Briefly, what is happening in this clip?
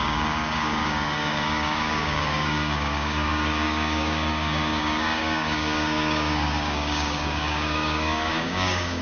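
Small gasoline engine of a vibrating power screed running steadily at high speed, shaking the screed blade as it is drawn across wet concrete.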